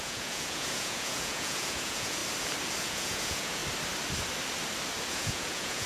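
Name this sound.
ambient noise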